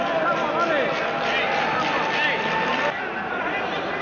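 Football match sound from the pitch: indistinct voices shouting over a steady background hum of the ground, with a single sharp knock about three seconds in.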